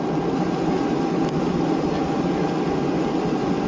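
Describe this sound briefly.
Cabin noise of a Boeing 747SP's four jet engines at climb power just after takeoff, heard from inside the cabin: a steady rushing drone with a few faint steady whining tones.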